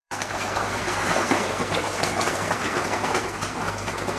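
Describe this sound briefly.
Water churning and splashing as a crowd of koi jostle at the pond surface: a dense wash of water noise with many small splashes over a steady low hum.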